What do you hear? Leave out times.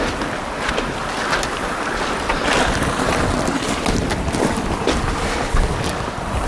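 Footsteps on grass and leaf litter in woodland: soft, uneven steps with a few sharper snaps, over a faint steady rush of a small stream.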